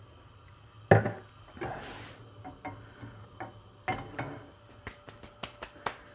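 A sharp knock about a second in, then a few light handling knocks. Around five seconds in comes a quick run of light hand claps as flour is dusted off the hands.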